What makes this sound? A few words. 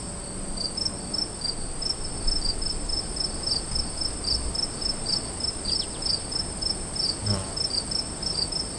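cricket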